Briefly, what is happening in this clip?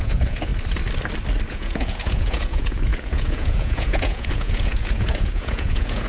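Mountain bike descending a dirt trail at speed: wind buffeting the chest-mounted microphone as a heavy rumble, with tyres rolling over dirt and roots and frequent clicks and rattles from the bike.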